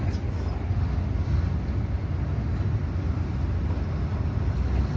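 Steady low rumble of diesel construction machinery: an excavator and dump trucks running on a canal dig.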